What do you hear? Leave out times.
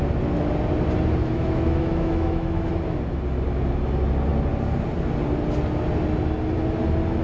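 Volvo B7TL double-decker bus under way, heard inside on the upper deck: engine and drivetrain running with a low rumble and a whine that climbs in pitch several times and drops back.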